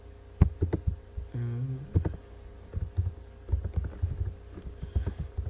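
Computer keyboard keystrokes and mouse clicks, irregular taps in small clusters, over a steady low electrical hum.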